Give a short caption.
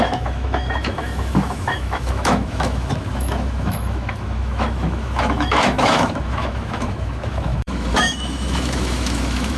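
Caterpillar 322C excavator's diesel engine running steadily while its hydraulic breaker hammers concrete. Scattered single blows come first.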